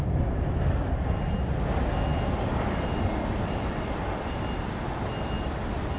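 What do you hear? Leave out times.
Boeing 737-800's twin CFM56-7B turbofan engines at takeoff thrust: a loud, steady jet roar as the airliner rolls and lifts off, easing a little as it climbs away.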